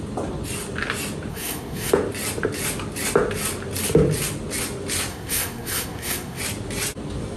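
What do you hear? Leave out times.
A chef's knife sawing through a red cabbage on a wooden cutting board.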